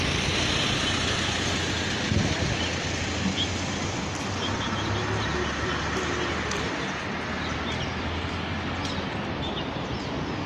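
Roadside ambience: a low vehicle engine hum that fades out about eight and a half seconds in, with faint bird chirps and a single thump about two seconds in.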